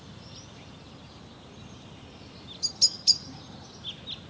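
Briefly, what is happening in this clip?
Common blackbird singing: soft, high twittering phrases again and again.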